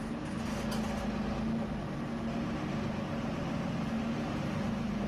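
Interior sound of a Mercedes-Benz Conecto LF city bus under way: its rear-mounted OM936 six-cylinder diesel running with a steady low engine note over road and cabin rumble.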